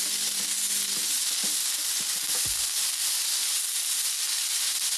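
Steaks searing on a hot steel flat-top griddle, held on their edges with tongs: a steady frying sizzle, with a single light click near the end.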